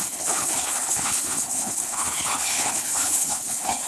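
Two dogs scuffling and leaping for a frisbee around a handler on grass: a run of quick, irregular thumps and scuffles from paws and bodies.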